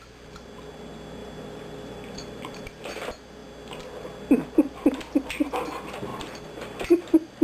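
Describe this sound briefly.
A black Labrador scrambling after a clothespin clipped to its neck fur, its metal collar tags clinking.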